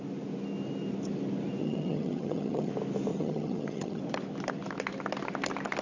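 Scattered hand claps from a small golf gallery, starting about three and a half seconds in and growing denser, over a steady low outdoor murmur; a few faint short chirps sound early on.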